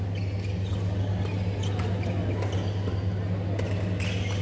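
Badminton rally: rackets striking a shuttlecock in a string of sharp, irregular clicks, over a steady low hum in a large hall.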